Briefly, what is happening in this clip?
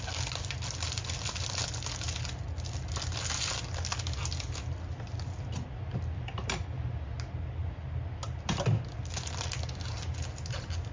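Clear plastic bags crinkling and rustling as pieces of crisp chiffon-cake rusk are handled and slid into them.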